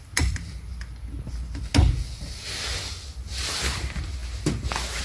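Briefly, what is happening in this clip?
Several sharp clicks.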